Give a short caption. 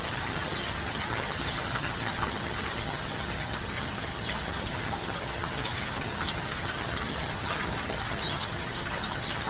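Steady rain falling, with many separate drops ticking sharply nearby.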